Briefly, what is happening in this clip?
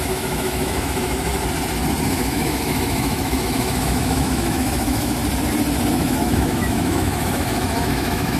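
Small LMS steam tank locomotive working a goods train, its exhaust and running growing steadily louder as it pulls away and comes closer.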